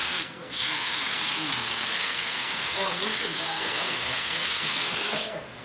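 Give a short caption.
Pneumatic spray gun spraying adhesive.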